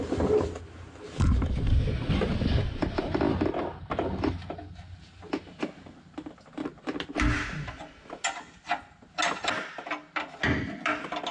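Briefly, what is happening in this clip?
A wrench clicking and clanking on an oil-pan drain plug as it is worked loose.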